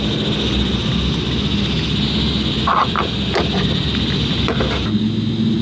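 Sharp clicks and taps of a small glass-chimney gas-canister lantern being handled and fitted together: a quick cluster about two and a half seconds in, then single clicks about four and a half and five and a half seconds in. Under them runs a steady high-pitched chorus.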